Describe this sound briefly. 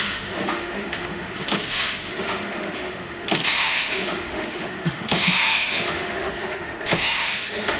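Band saw blade side-grinding machine: two opposed grinding wheels grinding the sides of the stellite-tipped teeth one tooth at a time.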